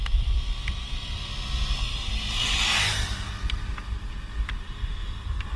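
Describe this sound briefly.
Wind rumbling on the microphone of a moving bicycle.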